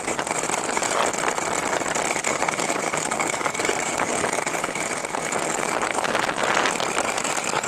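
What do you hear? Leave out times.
Ultralight aircraft's engine and propeller running in flight, under a heavy rush of air past the open cockpit, with a faint steady whine on top.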